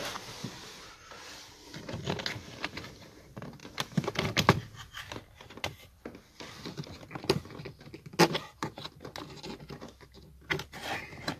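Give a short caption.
Hands working the plastic trim panel and OBD2 port cover under a Ford Mondeo's dashboard: irregular rustles, scrapes and clicks of hard plastic.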